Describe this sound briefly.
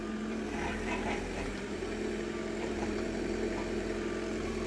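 Mecalac 6MCR compact excavator's diesel engine running steadily at idle.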